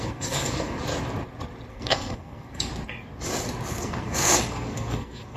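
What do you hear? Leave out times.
People eating close to the microphone: wet chewing and mouth sounds at irregular moments, with no talking.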